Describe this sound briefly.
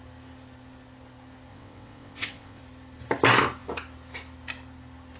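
Scattered clicks and clatter of small metal hand tools (scissors, a screwdriver, snips) being handled and set down on a wooden workbench while 8-track tape is cut and spliced.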